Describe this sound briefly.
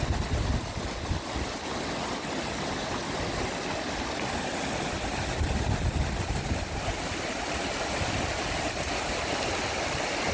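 Steady rushing of water, with irregular low rumbling gusts.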